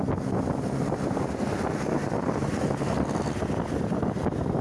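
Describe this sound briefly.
Steady wind rush buffeting the microphone of a camera on a moving motorcycle, mixed with the motorcycle's engine and road noise.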